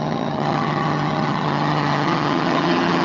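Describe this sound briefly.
SND ZS190 single-cylinder motorcycle engine (a Daytona Anima replica) accelerating through the gears.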